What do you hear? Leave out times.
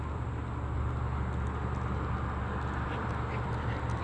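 A steady low mechanical hum.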